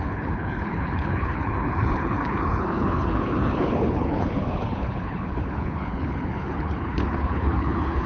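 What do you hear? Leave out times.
Road traffic: cars passing on the road, tyre noise swelling and fading in several passes.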